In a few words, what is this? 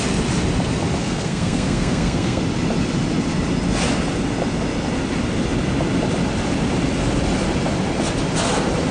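freight train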